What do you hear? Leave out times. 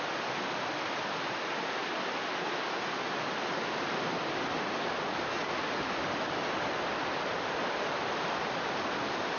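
Baltic Sea surf washing onto a sandy beach: a steady, even rushing of small breaking waves with no single wave standing out.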